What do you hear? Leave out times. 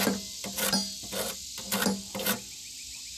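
A thin metal tool tapping and scraping against the steel mounting plate of a riding-mower deck.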